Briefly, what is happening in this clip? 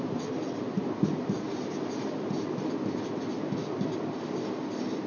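Marker pen writing on a whiteboard: faint, irregular scratching and squeaking strokes of the felt tip across the board.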